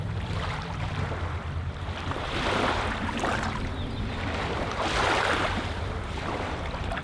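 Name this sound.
lake water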